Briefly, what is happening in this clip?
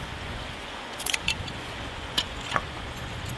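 Knife carving kindling sticks by hand, with a few sharp clicks and knocks of wood and blade.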